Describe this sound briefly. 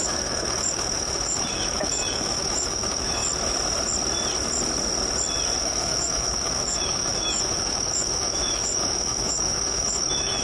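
Insects trilling in a steady high drone.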